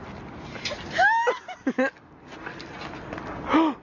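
Laughing gasps and squeals from a young woman: a high rising squeal about a second in, two short yelps around two seconds, and a falling cry near the end, over steady outdoor background noise.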